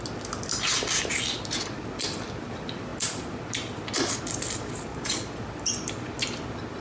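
Eating seasoned blue crabs: irregular short cracks and clicks of crab shell being broken apart, mixed with wet chewing, about one every half second.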